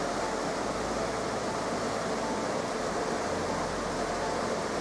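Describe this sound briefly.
River water rushing over rocks and down a small waterfall, a steady, even rush.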